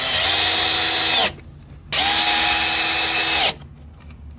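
Cordless drill driving screws through a steel door hinge into wood, running in separate bursts with a steady motor whine: one run ends about one and a half seconds in, a second lasts about a second and a half, and a third starts right at the end.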